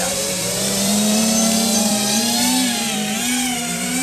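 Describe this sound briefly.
Electric quadcopter lift motors and propellers of a VTOL RC Quinjet model spinning up for takeoff and hovering.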